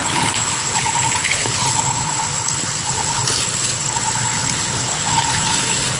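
Outdoor background of insects: a thin, steady high-pitched whine and a lower buzz that keeps breaking off and starting again, with a few faint taps and rustles.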